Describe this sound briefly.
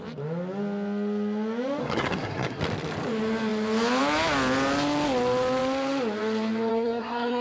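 Rotary-engined drag cars at full throttle, several runs cut together.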